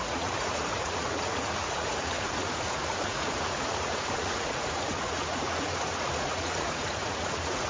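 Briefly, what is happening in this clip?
Flowing stream water: a steady, even rush with no breaks or changes.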